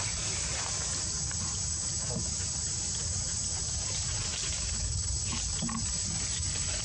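Steady high-pitched drone of insects, with a low rumble underneath and a few short ticks in the second half.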